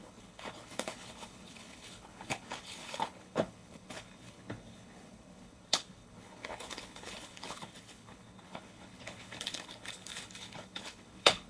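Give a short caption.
Clear plastic shrink wrap being torn and peeled off a sealed box of trading cards, crinkling in faint, scattered crackles.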